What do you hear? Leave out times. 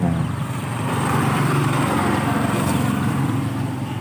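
A motor vehicle's engine running steadily.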